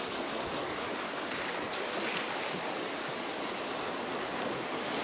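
Surf washing and breaking over the rocks of a jetty: a steady rush of churning water.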